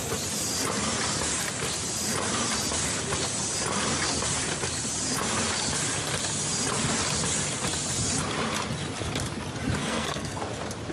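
Automatic cake cartoning machine running: a steady mechanical clatter with a hiss, and a sharp knock about every second and a half as it cycles.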